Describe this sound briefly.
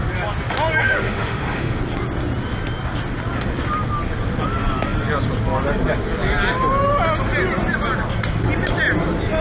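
Distant voices of players calling and chatting across the field over a steady low wind rumble on the microphone, with a few sharp clicks.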